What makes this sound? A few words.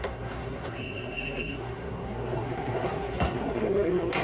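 oven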